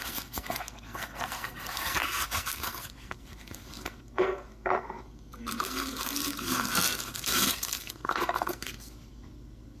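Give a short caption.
Clear plastic wrapping crinkling and rustling as it is pulled off a glass oil sprayer bottle, with a few sharp clicks and taps.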